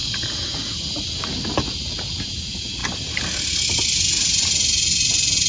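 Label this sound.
insects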